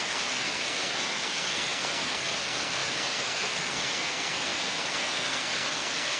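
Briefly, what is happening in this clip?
Heavy rain and hailstones falling, a steady dense hiss.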